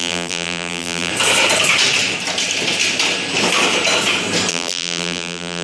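Automatic pill-bottle packing line running: the conveyor and spindle capping machine give a continuous mechanical clatter and rattle of plastic bottles and metal parts. The loudness rises and falls every second or two.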